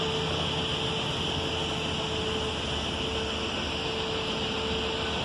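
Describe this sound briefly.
Heavy machinery running steadily: a low drone with a continuous whine that breaks off briefly a few times.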